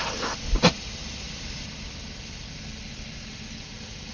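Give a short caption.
Compressed-air blow gun blowing loose sand out of the mould cavities in a green-sand casting flask.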